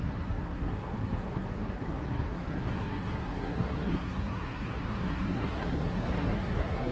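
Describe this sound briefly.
Ocean surf breaking and washing up a sandy beach, a steady rushing noise, with wind buffeting the microphone.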